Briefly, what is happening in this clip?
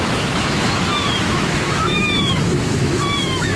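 Many short, high chirps, like birdsong, gliding up or down in pitch over a steady noisy hiss, the whole sound slowly fading out.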